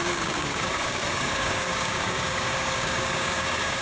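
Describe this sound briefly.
Honda Civic engine idling, a steady hum with a faint steady whine.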